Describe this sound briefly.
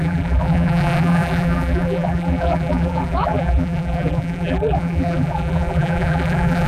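Off-road vehicle engines revving up and down in deep mud, several times over a steady idle, with voices in the background.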